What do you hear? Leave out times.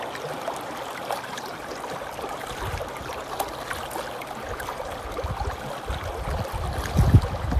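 Small waves lapping and splashing against shoreline rocks: a steady wash of water.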